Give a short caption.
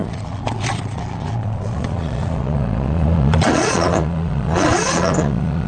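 Lawn tractor engine being cranked by its electric starter on full choke, powered from a jump pack.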